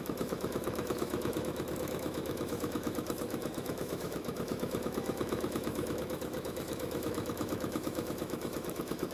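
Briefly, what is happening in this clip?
Janome Skyline S9 sewing machine stitching free-motion with a spring-loaded darning foot, needle going up and down in a rapid, even rhythm without a break.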